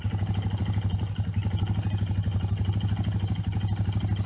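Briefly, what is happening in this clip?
Air-cooled Yamaha engine idling steadily.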